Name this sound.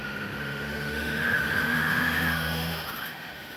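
motorized bicycle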